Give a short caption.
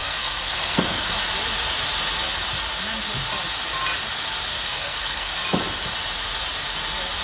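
Steady steam hiss from a Hornby OO gauge model of a BR Standard 2MT steam locomotive, with three short clicks.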